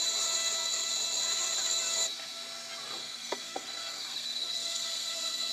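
Flexible-shaft rotary tool with a small engraving bit, its motor whining steadily while the bit grinds into a glass bottle with a high, hissing scratch. The grinding drops away a little over one and a half seconds in while the motor keeps running, then comes back faintly near the end.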